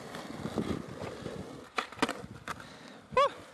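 Skateboard wheels rolling on asphalt, then sharp wooden clacks about two seconds in as the tail pops and the board lands an ollie. A short loud voiced cry comes near the end.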